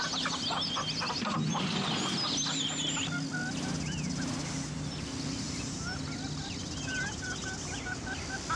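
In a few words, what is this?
poultry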